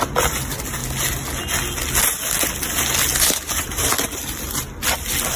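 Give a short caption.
Plastic bubble wrap and blister packaging crinkling as they are handled.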